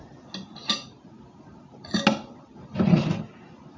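A plate knocking and clinking a few times, in short separate sounds, as a slice of pizza is picked up from it.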